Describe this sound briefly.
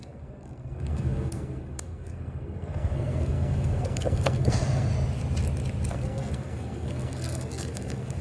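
Small plastic toy figures and plastic packaging handled on a tabletop: scattered light clicks and rustles over a steady low rumble.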